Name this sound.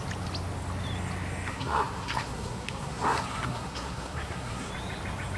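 waterfowl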